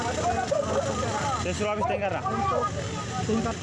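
Speech: a man talking, with other voices in the background.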